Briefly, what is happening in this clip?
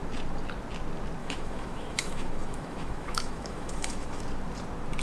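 A person chewing crisp-skinned pan-fried tofu close to the microphone, with irregular crunches between chews.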